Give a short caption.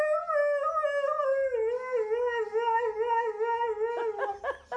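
Husky howling.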